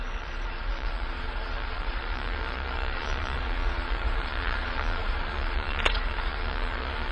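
Open broadcast audio line carrying steady hiss and mains hum, slowly growing louder, with a single click about six seconds in.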